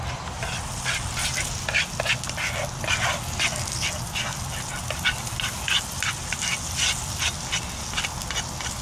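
Hot butter in a cast iron skillet sizzling and spitting as thick bread batter is poured and spooned in: a quick, irregular run of sharp pops and crackles over a steady low rumble.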